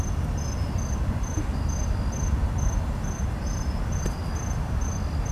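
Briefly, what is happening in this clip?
Crickets chirping in a steady, even pulse over the low rumble of a CSX freight train's cars rolling past.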